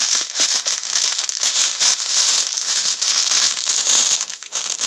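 Clear plastic packaging bag crinkling and rustling as it is pulled open by hand, with one sharp crack about one and a half seconds in.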